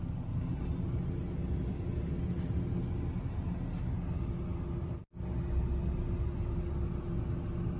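Low, steady rumble of a vehicle running in slow, congested traffic, with a faint steady hum. The sound cuts out abruptly for a split second about five seconds in, then carries on.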